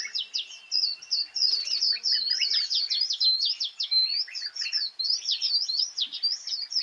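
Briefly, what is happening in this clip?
A dense chorus of many small birds chirping continuously, with quick high chirps tumbling over one another.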